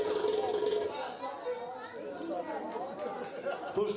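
Several people talking at once in a large hall, a jumble of voices with no single clear speaker. A steady held tone lingers for about the first second.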